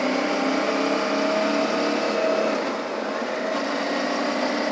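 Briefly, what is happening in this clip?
Suzuki V-Strom 650's 645 cc V-twin engine running under way on a gravel road, mixed with steady wind and road noise.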